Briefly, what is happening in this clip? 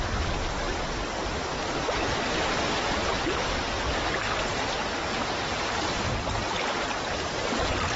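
Small wind-driven waves on a river lapping and splashing at the water's edge. Gusts of wind rumble on the microphone now and then.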